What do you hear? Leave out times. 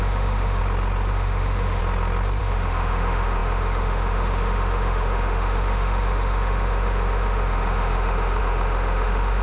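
Log truck's diesel engine running steadily while it drives the hydraulics of its self-loading knuckle-boom crane, loading logs. A higher whine swells briefly several times as the crane is worked, with a few faint knocks.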